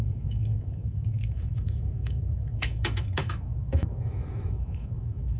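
Hand wire stripper working on 10-gauge PV wire, cutting and pulling the insulation off: light ticks, then a cluster of sharp clicks a little past halfway and a single click about a second later.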